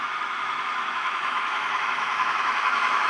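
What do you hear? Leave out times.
Model V/Line P class diesel locomotive approaching, its DCC sound decoder playing a diesel engine sound through a small 22x13x6mm bass-enhanced speaker, mixed with the rattle of the model running on the track. It grows steadily louder as it nears.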